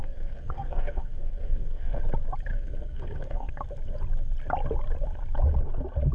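Water rushing and gurgling around a camera mounted underwater on a kayak's hull: a steady low rumble with scattered bubbly pops, and a couple of heavier low surges near the end.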